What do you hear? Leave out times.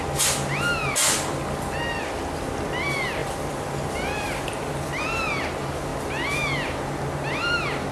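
Newborn British shorthair kitten mewing repeatedly.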